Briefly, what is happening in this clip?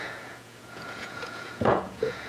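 Light handling noises of small metal parts.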